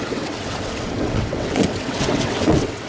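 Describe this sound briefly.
Water slapping and wind around a small boat rocking in chop.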